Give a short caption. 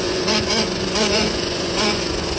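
Dirt bike engines revving up and down in quick, repeated throttle blips over a steady engine drone, the throttle being worked to hold a wheelie.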